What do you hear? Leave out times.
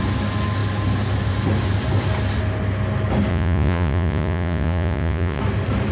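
ICF-built Class S11 diesel-electric multiple unit running, a steady low drone with the wheels squealing on the rails.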